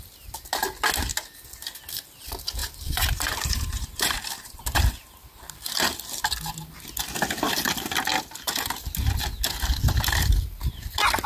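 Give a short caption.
Dry branches knocked and snapped as firewood is handled and stacked.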